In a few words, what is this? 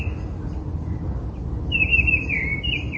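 bird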